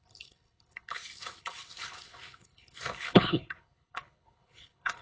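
A hand squeezing and mixing soft food over a steel plate: irregular wet squelches from about a second in, the loudest a little past the middle, then a few sharp clicks near the end.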